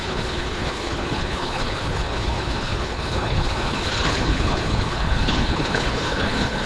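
Low, steady rumble of a vehicle, slowly growing louder.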